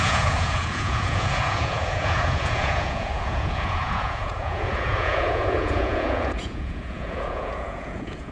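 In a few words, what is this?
jet airliner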